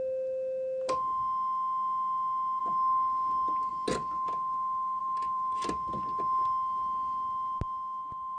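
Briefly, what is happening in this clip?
A newly built Befaco Even VCO sounding a steady pure tone that jumps up an octave at a time as its octave knob is turned.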